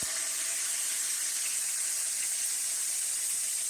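Marinated chicken breast frying in hot oil in a pan, a loud steady sizzle that starts suddenly as the piece goes in, with a small knock just after.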